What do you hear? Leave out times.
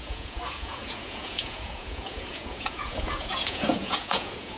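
Dry sticks being laid and broken into a metal barbecue grill: scattered sharp cracks and clatters at irregular intervals.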